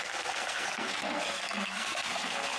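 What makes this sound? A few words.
running water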